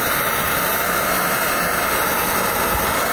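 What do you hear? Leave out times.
Handheld electric heat gun running, a steady fan-driven rush of hot air.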